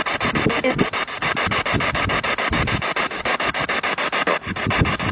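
P-SB7 spirit box sweeping through radio stations: a steady rasping hiss chopped into rapid, even pulses, many a second, dipping briefly near the end.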